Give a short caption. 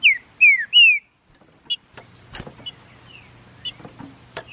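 Green-winged saltator (trinca-ferro) singing.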